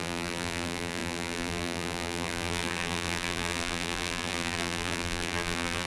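Wind gusting through palm fronds and tree leaves: a steady rushing noise that grows a little louder about halfway through.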